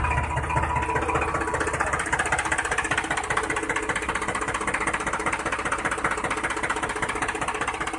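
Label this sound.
tractor engine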